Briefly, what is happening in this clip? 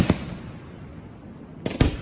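A finale barrage of 2.5-inch firework salutes going off close by.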